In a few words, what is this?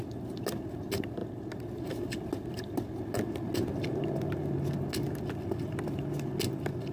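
rain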